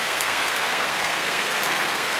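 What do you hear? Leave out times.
Heavy rain falling steadily on garden foliage and surfaces, with single close drops ticking now and then.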